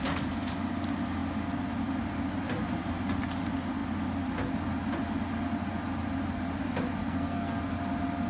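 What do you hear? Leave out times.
John Deere tracked excavator's diesel engine running steadily as it works clearing brush and stumps.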